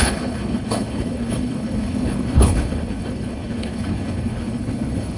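City street ambience: a steady low rumble of vehicle traffic with a faint steady hum. There are a few sharp clicks near the start and about a second in, and a heavy thump about two and a half seconds in.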